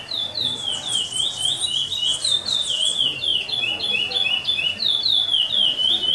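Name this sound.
songbird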